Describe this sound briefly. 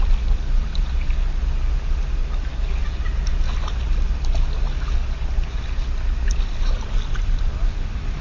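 Kayak paddling: paddle blades dipping and water splashing and lapping against the hull, over a steady low rumble of wind on the microphone.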